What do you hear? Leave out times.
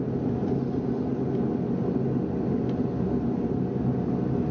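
Steady drone of a Bombardier Dash 8-Q400's Pratt & Whitney PW150A turboprop engines and propellers, heard inside the passenger cabin: a low hum with a few steady tones above it.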